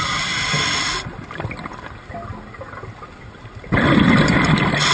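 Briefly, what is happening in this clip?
Scuba diver breathing through a regulator.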